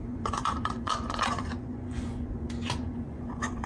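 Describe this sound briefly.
Small hard plastic toy kitchen pieces clicking and clattering together as they are picked up and handled, in irregular clusters of light taps.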